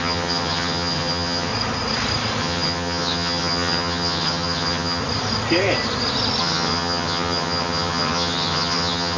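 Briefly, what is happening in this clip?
A honeybee swarm buzzing steadily around the hive box it is being shaken into, with a steady high trill underneath.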